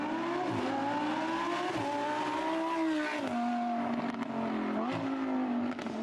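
Lamborghini Huracán LP610-4's V10 running through a Fi Exhaust valvetronic catback as the car accelerates, its note climbing and dipping several times, with a few short sharp pops. The sound begins to fade near the end.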